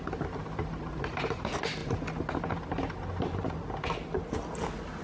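Handling noise: irregular light clicks and taps, a few close together and some louder, thinning out near the end.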